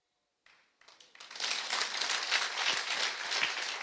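Audience applauding, starting about a second in and continuing steadily.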